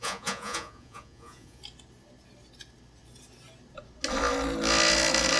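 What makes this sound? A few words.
vortex mixer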